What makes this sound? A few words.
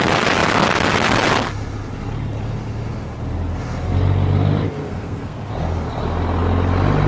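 truck engine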